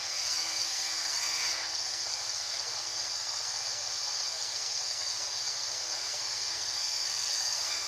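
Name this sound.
band saw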